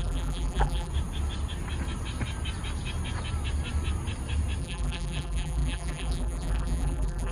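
A bird calling outdoors: a rapid, even series of short high notes, about five a second, that stops about six seconds in. A steady low rumble runs underneath.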